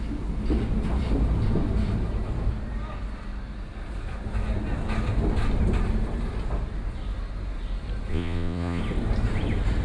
Lu Xun Park, Shanghai - Walk in the park
Many people chorus together, Amusement mechanical sound, Binaural recording, Zoom H6+ Soundman OKM II
23 November, 11:53